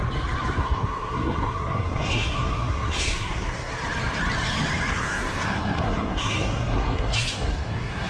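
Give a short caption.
Onboard sound of a go-kart at racing speed: a steady low rumble of wind and vibration on the kart-mounted microphone, with the kart's motor whine rising and falling in pitch as it accelerates out of corners and lifts into them. There are short noisy bursts now and then.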